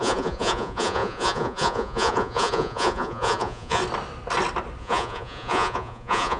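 Hand socket ratchet driving in a hood hinge bolt, its pawl rasping in short back-and-forth strokes, about three a second.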